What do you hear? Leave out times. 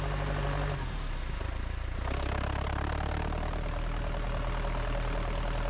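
New Holland T5050 tractor's four-cylinder turbo diesel engine running under way, heard close to its upright exhaust stack.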